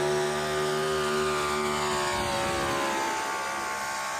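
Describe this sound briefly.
A pulling vehicle's engine run hard at high, steady revs under load during a pull.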